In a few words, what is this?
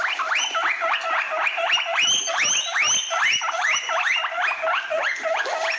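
guinea pig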